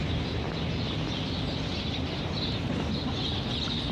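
Steady city-street background noise heard while walking, with a low rumble and a single sharp click about three seconds in.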